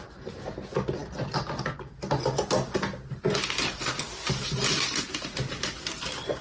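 Irregular clicks, taps and rustles of a smartphone's cardboard box and the paper and plastic items inside it being handled.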